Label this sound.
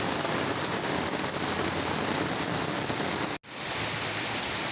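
rain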